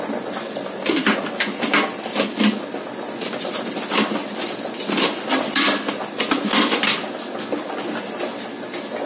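Irregular clicks and knocks of plastic being handled on a countertop blender, its lid taken off and fitted back on while the motor is off. The sharpest knocks come about five and a half and six and a half seconds in.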